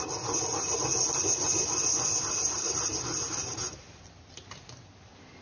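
A Kohler Magnum M18 exhaust valve stem end being sanded on roughly 220-grit sandpaper to take metal off and open up the valve clearance. Quick back-and-forth strokes run together into steady rubbing, which stops sharply about three and a half seconds in.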